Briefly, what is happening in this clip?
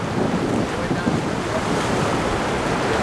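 Ocean surf: waves breaking and washing steadily in a rough inlet, with wind buffeting the microphone.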